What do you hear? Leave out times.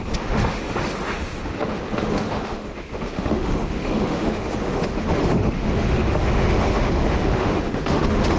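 Mountain bike descending a wet dirt trail, heard from a rider-mounted camera: wind rushing over the microphone, tyres rumbling over dirt and roots, and the bike rattling and knocking over bumps.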